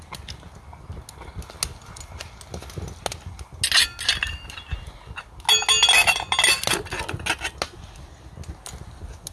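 Small twig fire crackling in a folding wood-burning stove, with scattered light pops. About two-thirds of the way through, a titanium lid is set onto the titanium pot with a run of metallic clinks and ringing, the loudest sound here.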